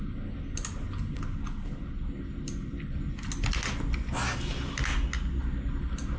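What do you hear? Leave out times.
Scattered clicks of a computer mouse and keyboard.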